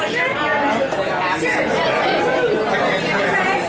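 Many people talking at once in a crowded bar, a steady hubbub of overlapping conversations.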